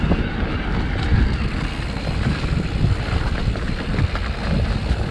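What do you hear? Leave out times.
Mountain bike riding fast down a rough dirt trail: tyres rumbling over the ground and the bike rattling with scattered clicks, with wind buffeting the microphone.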